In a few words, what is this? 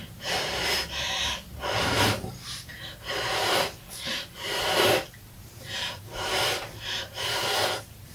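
breath blowing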